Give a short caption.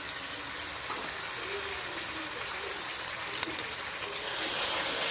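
Ground onion, garlic, ginger and tomato paste sizzling as it fries in hot oil in a metal kadhai.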